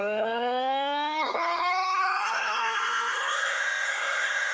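A sample of a man's own voice played from a keyboard through Logic's Quick Sampler with a long glide: one sustained note whose pitch slides slowly upward and then levels off, with a repeating pulse about once a second.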